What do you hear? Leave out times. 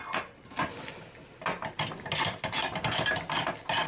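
Phillips screwdriver turning out the screws of a Dell Precision T5600 CPU heatsink: a continuous run of irregular scraping clicks as the screws are backed out.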